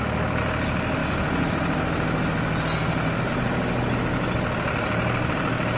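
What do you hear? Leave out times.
Diesel tractor engine running while its hydraulic front loader scoops green fodder and lifts it into a mixer wagon. The engine note shifts a few times as the load changes.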